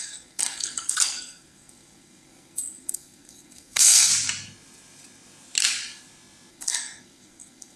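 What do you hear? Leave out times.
Small plastic toys (miniature dolls, combs, a toy hair dryer, a curling brush) set down one after another on a tiled floor: about a dozen short sharp clacks and rattles at irregular intervals.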